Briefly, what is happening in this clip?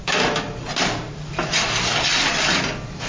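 Wire racks of a countertop toaster oven clinking and scraping as they are handled and loaded. There are a few metallic clicks and two longer scrapes.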